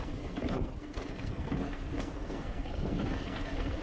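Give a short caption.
Commencal Meta TR 29 mountain bike riding down a rough, rocky dirt trail: steady tyre and trail noise with frequent sharp knocks and rattles as the bike goes over stones and bumps, under a steady low hum.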